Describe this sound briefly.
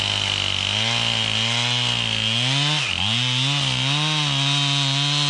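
Two-stroke chainsaw at full throttle crosscutting through a log, its pitch dipping and rising as the chain bogs under load.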